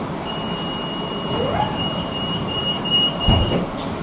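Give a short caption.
Tram interior sounds.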